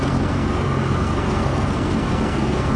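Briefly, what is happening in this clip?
Kubota M4-071D tractor's four-cylinder diesel engine running steadily under load while mowing with a Woods BW12 batwing rotary mower, with a steady high whine over the engine.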